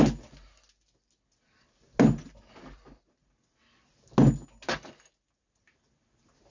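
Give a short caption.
Heavy 20 lb sledgehammer striking rock.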